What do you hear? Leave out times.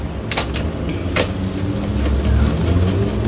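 Scattered light clicks and taps of small plastic and metal printer parts being handled with gloved hands and a screwdriver, over a low rumble.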